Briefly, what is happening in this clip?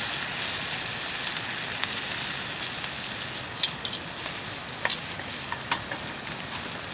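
Food sizzling in a frying pan.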